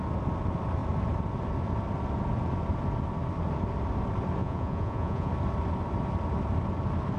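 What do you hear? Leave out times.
DJI Phantom FC40 quadcopter's four motors and propellers whining in flight, heard close up from the drone's own camera.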